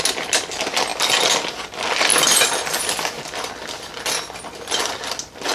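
Small metal pieces clicking and rattling in a small plastic box of lock shims as it is handled and searched, with a thicker rattle about one and a half seconds in.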